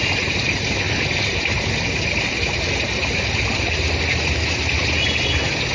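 Steady rush of flowing water, as at the overflow weir of a village pond, running evenly without a break.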